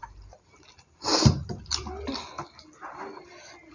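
Curry gravy poured from a small bowl onto rice and worked in by hand, giving wet dripping and squishing, with one louder splash-like burst a little over a second in.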